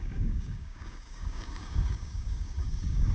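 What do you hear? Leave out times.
Wind buffeting the microphone of a stick-held action camera while snowboarding, under the hiss of the snowboard sliding over snow.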